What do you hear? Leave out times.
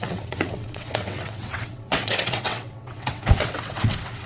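Handling packaging at a desk: irregular light clicks and taps.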